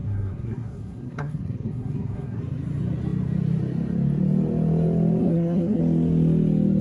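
A motor vehicle engine running close by, growing louder from about two and a half seconds in to a steady peak, then easing off near the end.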